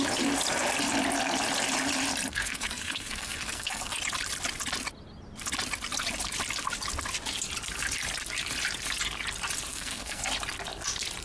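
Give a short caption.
Wet clay being worked by hand.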